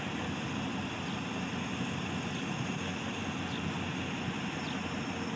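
Heavy construction machinery running, a steady low engine rumble with an even hiss over it.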